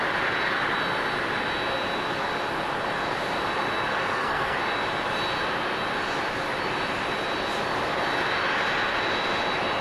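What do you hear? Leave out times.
Japan Airlines Airbus A350-900's Rolls-Royce Trent XWB turbofans during takeoff roll and climb-out: a steady jet roar with a thin high whine over it, swelling a little now and then.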